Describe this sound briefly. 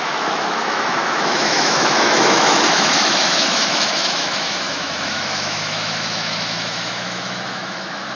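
A vehicle passing on a wet road.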